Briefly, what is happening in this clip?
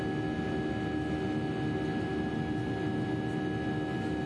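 Airliner turbofan engines running at climb power, heard inside the cabin from a window seat beside the engine: a steady rush with several steady whining tones over it.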